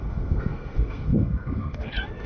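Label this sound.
cat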